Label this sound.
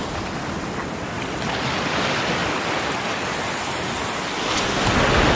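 ocean waves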